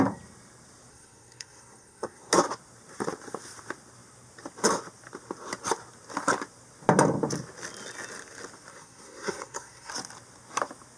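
Small cardboard box being handled and opened by hand: irregular scrapes, taps and rustles of cardboard and packaging, with a longer, louder rustle about six and a half seconds in.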